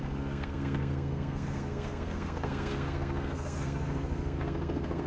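Helicopter close by, its rotor and engine making a loud, steady drone.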